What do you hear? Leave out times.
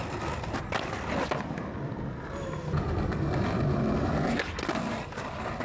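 Skateboard wheels rolling on concrete pavement, swelling and fading over several runs. The rolling is broken by sharp clacks of the board popping and landing on ledge tricks, often two or three close together.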